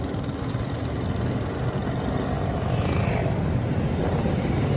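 Motor vehicle engine running steadily, under a constant rushing noise.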